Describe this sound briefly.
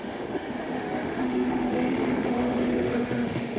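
Diesel-hauled passenger train passing close by.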